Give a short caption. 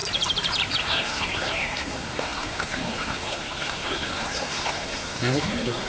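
River water trickling and flowing past the wooden piles of a bridge, a steady wash of noise. Small birds chirp over it.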